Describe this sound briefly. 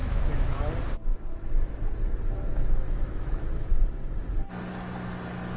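A boat's engine runs steadily as the catamaran motors through open water, with water rushing past the hull and wind on the microphone. The mix changes abruptly several times.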